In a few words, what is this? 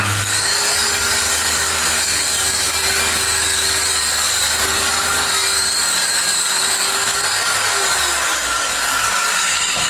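circular saw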